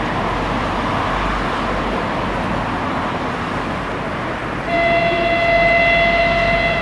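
A 2TE116 diesel locomotive approaching with its engines running in a steady rumble, then one horn blast of about two seconds, starting a little after four and a half seconds in. The horn is the loudest sound.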